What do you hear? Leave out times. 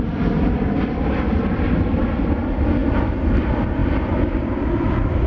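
Airbus A330 twin jet engines at takeoff power, passing low overhead during the climb-out.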